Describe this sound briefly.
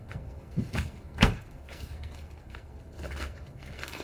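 Plastic wheeled garbage bins knocking as bags go in and lids drop, with footsteps and scuffing on icy ground.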